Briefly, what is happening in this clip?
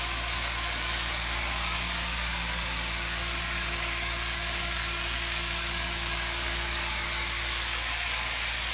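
Steady drone and hiss of machinery running evenly: the engine-driven power unit of a hydraulic rock splitter, working while the splitter forces a crack open in the rock.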